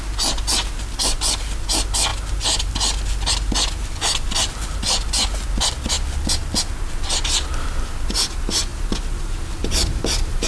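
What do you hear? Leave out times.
Felt-tip marker pen drawing on paper: many short, quick strokes in bursts.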